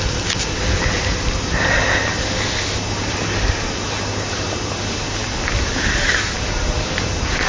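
Low, uneven rumble of wind on the microphone, with two faint breathy hisses, about one and a half seconds in and again about five and a half seconds in.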